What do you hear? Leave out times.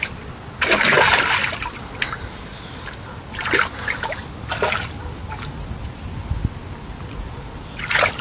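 Boxer dog wading in a shallow inflatable pool, splashing the water in short bursts.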